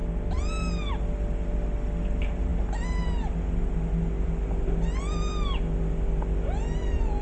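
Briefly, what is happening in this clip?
Small kitten mewing repeatedly.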